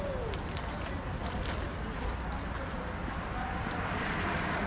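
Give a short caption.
Outdoor city street ambience.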